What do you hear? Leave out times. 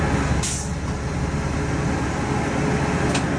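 Bus running on the move, its engine and road noise heard from inside the cabin.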